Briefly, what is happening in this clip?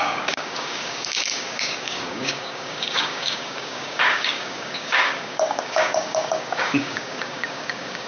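Scattered clicks, taps and light clinks of tableware and a green glass soju bottle being handled at a table.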